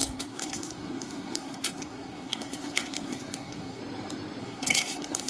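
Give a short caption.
Small hard-plastic action-camera mount parts clicking and tapping as they are handled and fitted together, a few sharp irregular clicks.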